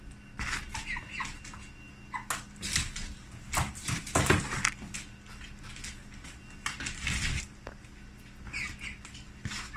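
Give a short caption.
Scattered scratching and tapping of a chicken's claws and beak and an iguana's claws on a hardwood floor.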